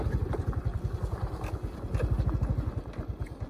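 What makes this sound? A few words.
motorcycle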